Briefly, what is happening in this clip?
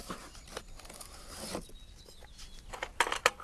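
Clay targets being taken from a cardboard box and stacked into the clay stack of an automatic trap thrower: rustling of the box and light clicks of the clays knocking against one another.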